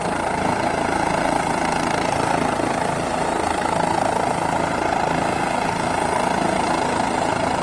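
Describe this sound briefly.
Air-ambulance helicopter running on the ground with its rotor turning, a loud, steady turbine whine and rotor drone.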